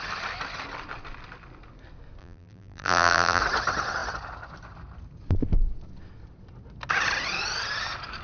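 Toy-grade electric RC car taking off from a standstill three times, each a sudden burst of small-motor and gear whine with tyre noise that fades as the car drives away; the last one has a rising whine. A single knock comes just before the third takeoff.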